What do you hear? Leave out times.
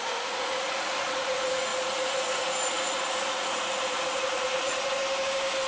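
Small benchtop table saw (DCA mini dustless, 4-inch blade) switching on and spinning up within a moment to a steady, loud, high motor whine.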